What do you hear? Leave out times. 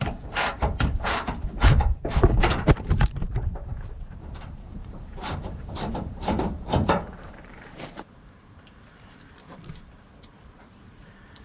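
Irregular clicks and knocks of a hand screwdriver working a screw against the truck's sheet metal to fasten a ground wire.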